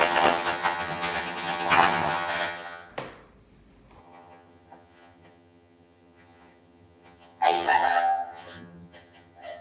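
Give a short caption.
Homemade Rube Goldberg machine of cardboard ramps running: scattered knocks and rolling clicks.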